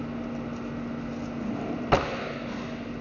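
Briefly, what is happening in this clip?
A boning knife cutting and scraping along beef rib bones on a cutting board over a steady machine hum.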